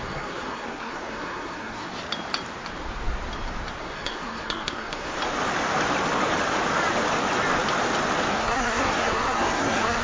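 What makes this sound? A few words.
tarp pole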